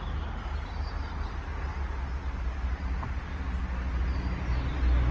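Low steady rumble, swelling near the end, with a few faint bird chirps.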